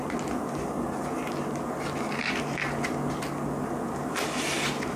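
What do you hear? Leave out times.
Clear plastic pouch of silicone drinking straws crinkling faintly as it is handled and turned over.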